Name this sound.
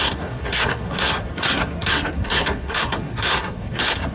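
ratchet wrench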